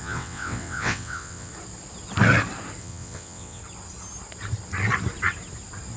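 A Rottweiler and a puppy play-fighting, giving short play growls and grunts in separate bursts, the loudest about two and a half seconds in.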